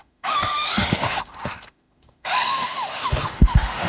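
Remote-control stunt toy with spiked wheels running close by on carpet: electric motors whining with wavering pitch, wheels clattering, and a few sharp knocks about three seconds in. The sound cuts out twice briefly.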